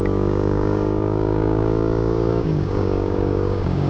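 Big motorcycle's engine running under way at steady road speed, its note climbing slowly as it pulls, with a brief dip in pitch about two and a half seconds in and another just before the end.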